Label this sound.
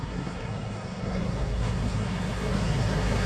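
motor vehicle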